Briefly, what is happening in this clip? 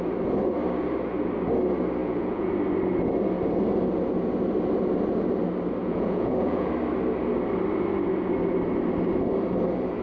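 Off-road vehicle engine running and revving as it moves through a tunnel, loud and echoing.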